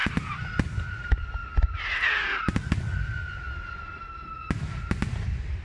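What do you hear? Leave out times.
Aerial fireworks display.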